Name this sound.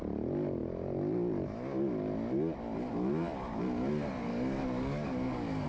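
motorcycle engine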